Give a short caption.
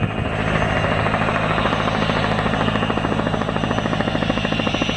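Mil Mi-2 helicopter flying overhead: steady beating of the rotor blades under the high whine of its twin turboshaft engines.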